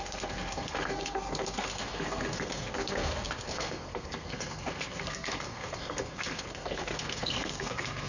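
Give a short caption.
Eurasian tree sparrows feeding on a wooden feeder table.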